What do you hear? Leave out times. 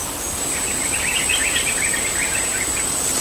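Rainforest ambience: a steady, high-pitched insect whine.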